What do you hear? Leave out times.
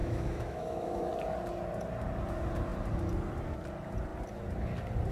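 Steady low rumble.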